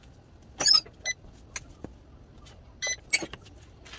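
Parchment paper crinkling as it is laid over fabric and smoothed by hand: a handful of short, sharp crackles, the loudest about a second in and again about three seconds in.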